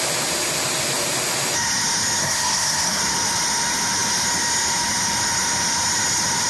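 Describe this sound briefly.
A-10C Thunderbolt II's General Electric TF34 turbofan engines running on the ground: a loud, steady rush of jet noise with high whining tones, its balance changing abruptly several times.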